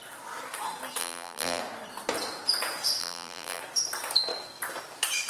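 Table tennis rally: the celluloid ball clicks sharply off the rubber bats and pings off the table, in an irregular run of quick ticks.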